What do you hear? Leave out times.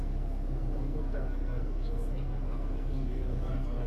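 Cabin sound aboard a London double-decker bus: a steady low engine and road rumble as the bus drives.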